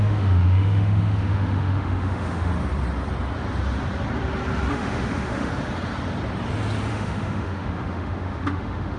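City street traffic at night: a steady low engine rumble and road noise from cars on the street.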